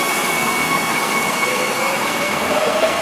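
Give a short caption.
Seoul Metro Line 3 ten-car electric train pulling out of the station.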